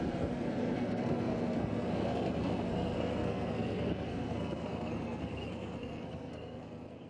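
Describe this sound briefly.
Engine and road noise inside a moving vehicle.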